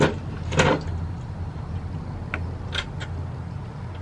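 Lid of a red metal-framed glass lantern being closed and latched shut: a few sharp clicks and knocks near the start and about a second in, then lighter ticks later on, over a steady low rumble.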